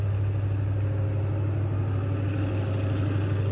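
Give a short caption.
Diesel-electric locomotive hauling an ordinary passenger train up a grade. Its engine is a steady low hum that grows gradually louder as the train approaches.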